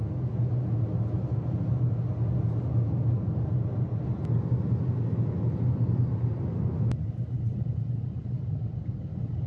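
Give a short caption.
Steady low rumble of a car's tyre and engine noise at highway speed, heard from inside the cabin.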